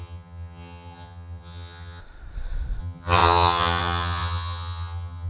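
A man breathing hard, with a long, loud exhale starting about three seconds in: a sigh of disappointment after losing a hooked fish.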